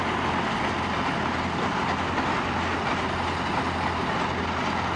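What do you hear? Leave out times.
Freight train of tank and hopper cars rolling past over a trestle: a steady rumble and rattle of wheels on the rails.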